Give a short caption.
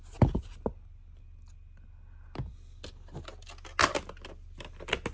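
Plastic VHS clamshell cases knocking and clicking against each other as they are picked up, shifted and set down: a long string of irregular taps and clacks.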